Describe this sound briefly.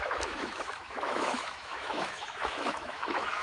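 Water sloshing and splashing around legs wading through a shallow, stony river, coming in uneven surges with the strides.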